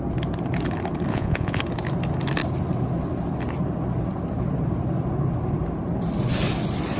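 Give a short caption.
Plastic parcel packaging rustling and crinkling as items are unpacked and handled, in many short irregular crackles over a steady low hum.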